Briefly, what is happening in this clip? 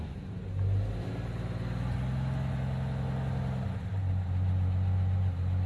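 1965 Plymouth Barracuda's 225 slant-six engine idling just after a cold start with the choke set, which the owner thinks is set a little too tight.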